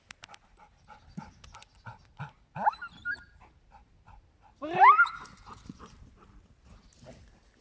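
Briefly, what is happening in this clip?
Giant schnauzer giving a series of short pitched calls.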